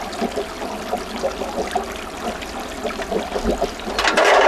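Steady trickling of running water, with a brief loud rushing noise about four seconds in.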